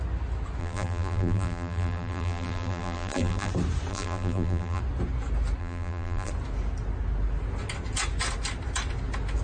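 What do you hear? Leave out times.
Scattered light clicks and taps of a metal mounting bracket being handled and pressed onto a solar panel's frame.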